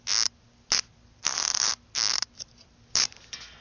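Five short scraping and rubbing noises from a phone camera mount being handled and adjusted, with a faint steady hum underneath.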